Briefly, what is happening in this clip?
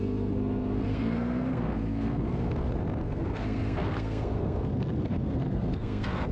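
Dirt bike engine running under the rider, its pitch rising and falling as he rides on and off the throttle.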